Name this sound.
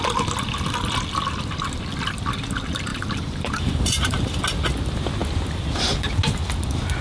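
campfire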